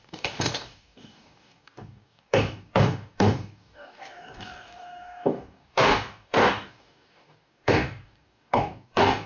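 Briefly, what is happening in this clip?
Pine tongue-and-groove board being knocked and worked into place around an outlet box: a long run of sharp wooden knocks.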